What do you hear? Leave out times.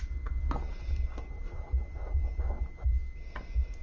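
Wooden spoon stirring a thick, gluey sweet potato starch paste in a stainless steel pot, with irregular clicks and knocks as the spoon scrapes and strikes the pot.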